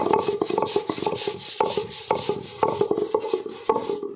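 Stone roller grinding rice and cumin into a thin paste on a granite grinding slab (sil-batta), stone rubbing on stone in regular back-and-forth strokes about twice a second. The strokes stop shortly before the end.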